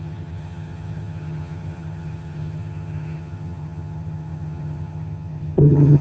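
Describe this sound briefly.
Hot air rework station blowing on a low air setting while it reflows solder under a board connector: a steady airy hiss over a low hum.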